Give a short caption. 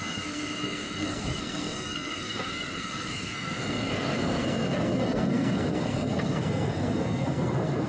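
Small narrow-gauge steam locomotive moving slowly along the track, its wheels squealing in several steady high-pitched tones.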